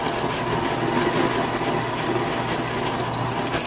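Drill press running with a twist drill cutting into 1144 Stress-Proof steel: a steady motor hum under the sound of the bit cutting, which is cutting cleanly.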